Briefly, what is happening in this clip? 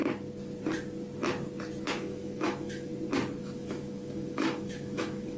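Close-up crunchy chewing of a dry, powdery white lump of Jasmin edible mineral.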